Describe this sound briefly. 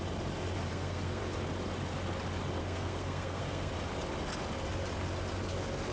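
A light propeller aircraft's engine and propeller running steadily with a constant low hum, heard from inside the cockpit.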